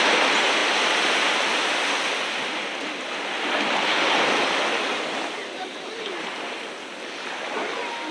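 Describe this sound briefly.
Ocean surf washing onto the beach in repeated swells.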